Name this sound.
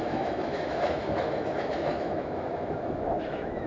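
amusement ride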